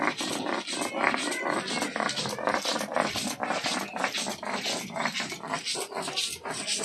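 Spices being ground into a wet paste on a sil-batta, a flat stone slab with a stone muller pushed back and forth by hand, giving a rhythmic gritty scraping, stroke after stroke.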